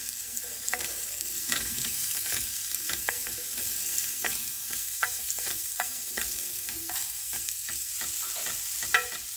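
Diced onion, green pepper and mushrooms sizzling steadily in olive oil in a nonstick pan while a wooden spatula stirs them, with frequent short scrapes and taps of the spatula against the pan. A sharper tap comes near the end.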